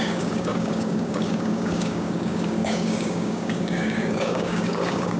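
Knife cutting the leg off a whole smoked chicken on a wooden board: faint wet slicing through the crispy skin and joint, with a few soft clicks, over a faint steady hum.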